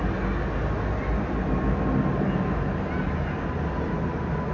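British Airways Boeing 777-200ER jet airliner overhead: a steady engine roar with a faint steady whine held above it.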